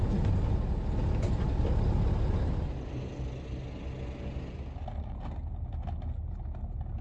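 Coach bus engine idling, a heavy steady rumble, which drops about two and a half seconds in to a quieter steady hum with a few faint clicks.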